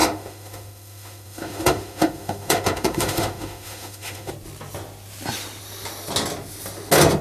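Phillips screwdriver undoing the back-panel screws of an LG washing machine: scattered small clicks and scrapes of metal on metal. A louder knock comes near the end as the back panel is taken off.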